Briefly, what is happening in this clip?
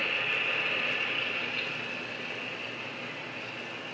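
HO scale model freight train running past on its track.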